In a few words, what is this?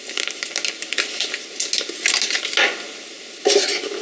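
plastic packaging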